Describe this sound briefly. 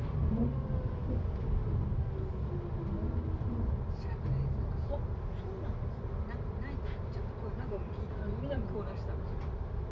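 Inside an electric train braking to a stop: a steady rumble of wheels on the rails, with a motor whine of several tones that falls slowly in pitch as the train slows.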